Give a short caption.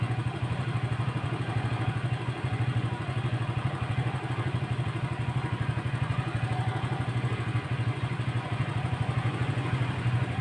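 Motorcycle engine idling steadily, a low even putter with no change in speed.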